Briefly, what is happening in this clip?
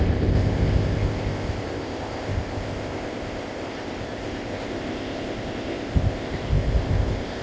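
Ocean surf breaking and washing over coastal rocks, with wind buffeting the microphone.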